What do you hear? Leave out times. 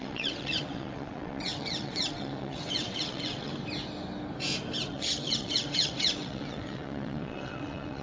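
A group of rose-ringed parakeets squawking.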